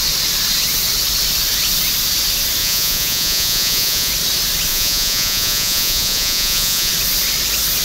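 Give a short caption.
Steady high-pitched chorus of insects, a constant shrill hiss.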